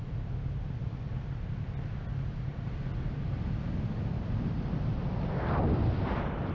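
Wind rushing over the microphone during a powered paraglider's descent with its engine at idle, with a steady low rumble and a louder gust about five seconds in.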